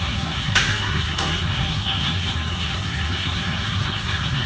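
Steady hum and hiss of a commercial kitchen's running machinery, with a thin constant whine over a low rumble. A couple of faint knocks come about a second and one and a half seconds in.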